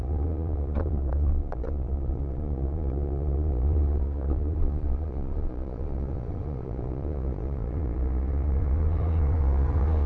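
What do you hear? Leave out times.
Moving car heard from inside the cabin on a wet road: a steady low engine and road drone with tyre hiss, shifting in level a few times, and a few light clicks.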